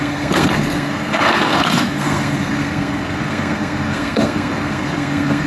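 Cardboard box handled on a plastic table: a knock about half a second in as it is set down, then cardboard rustling and scraping, and later a single sharp tap as the box top is worked open.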